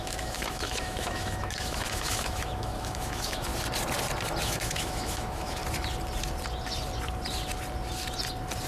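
Paper banknotes rustling and crackling in short irregular flicks as they are taken from an envelope and counted by hand, over a steady thin background tone.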